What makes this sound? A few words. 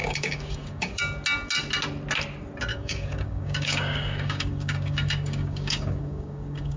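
hand tools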